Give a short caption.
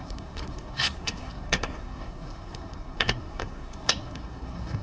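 Metal tools clinking and knocking as a socket on a long wrench is fitted to and worked on a wheel locking bolt: scattered sharp clicks.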